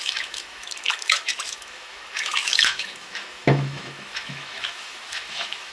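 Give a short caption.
Water sprinkled by hand from a glass, dripping and pattering onto couscous grains in an earthenware dish, with light rustling of the grains. This is the couscous being dampened between steamings.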